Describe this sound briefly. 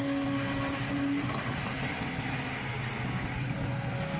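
Kobelco hydraulic excavator's diesel engine running steadily while loading a dump truck.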